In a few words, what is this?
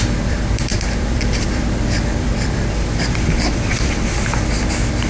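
baby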